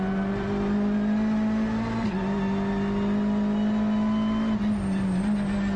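Hyundai i30 N TCR touring car's turbocharged four-cylinder engine running hard at high revs, heard from inside the cockpit. Its pitch climbs slowly, with brief breaks about two and four and a half seconds in.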